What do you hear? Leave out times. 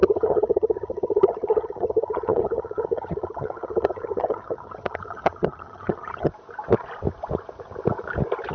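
Sound heard underwater in a trout tank.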